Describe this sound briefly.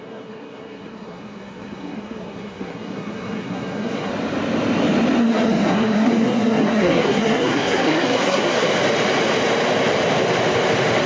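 Class 60 diesel locomotive and its long train of box wagons passing. The sound builds as the locomotive comes by.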